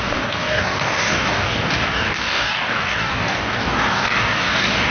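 Ice hockey play on the rink: a steady wash of rink noise with scattered sharp clicks and cracks of sticks, puck and skate blades on the ice.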